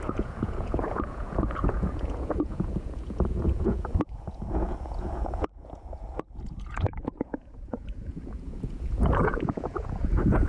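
Shallow water sloshing and splashing, with wind rumbling on the microphone and scattered short knocks. The sound drops off abruptly partway through, then the water and wind pick up again.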